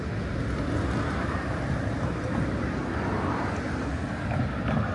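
City street traffic: steady engine and tyre noise from passing cars, swelling a little in the middle.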